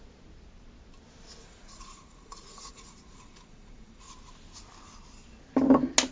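Hands handling a carved wooden kuksa cup, with faint rubbing and scratching of skin on wood. Near the end comes a louder bump and a sharp knock as the cup is handled off, the loudest sound.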